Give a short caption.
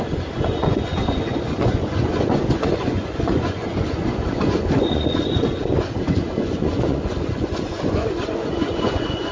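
Passenger train coach running along the track, heard from its open door: wheels clattering over rail joints in an uneven clickety-clack over a steady rumble, with three brief high squeals from the wheels.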